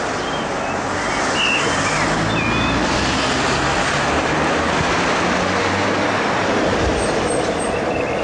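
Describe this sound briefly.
Street traffic.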